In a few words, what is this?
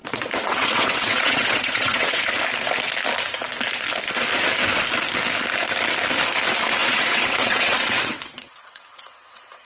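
plastic bag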